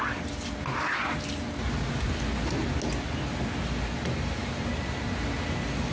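Gloved hand sweeping wash water across a wet cutting board: two short swishes about a second apart. Then a steady low rumble with a few faint light knocks.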